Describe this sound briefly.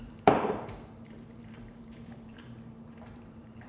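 Cooked macaroni being stirred into a thick cheesy mixture in a large mixing bowl: soft wet squishing and scraping with small clicks of the utensil on the bowl.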